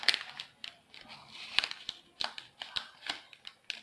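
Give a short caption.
Plastic sachet crinkling and rustling as it is handled, in irregular crackles and short bursts.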